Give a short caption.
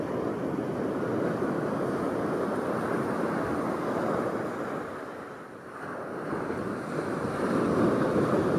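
Ocean surf breaking and washing up a sandy beach, a continuous rushing that swells and eases.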